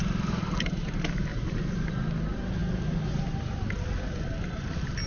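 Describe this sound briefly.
Street traffic ambience: a steady low rumble of passing road vehicles, with a few faint clicks and knocks.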